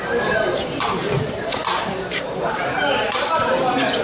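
Sepak takraw ball being kicked during a rally: several sharp smacks about a second apart, the loudest about two seconds in, with spectators talking underneath.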